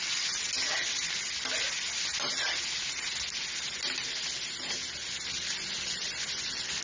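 Shell-on shrimp sizzling in a hot metal wok while a slotted metal spatula stirs them, with a few sharp clinks of the spatula on the pan in the first half.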